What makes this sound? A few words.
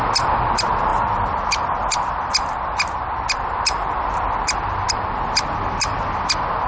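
woodpecker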